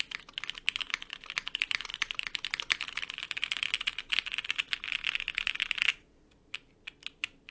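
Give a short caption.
Typing on a Copium60 60% mechanical keyboard with lubed Popu switches, a half polypropylene plate and o-ring mount, and GMK keycaps. The typing is fast and continuous.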